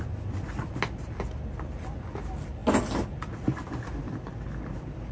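Cardboard and paperboard packaging being handled: a prerelease kit box slid out of a shipping carton, with a few light taps and one louder, brief rustle about three seconds in.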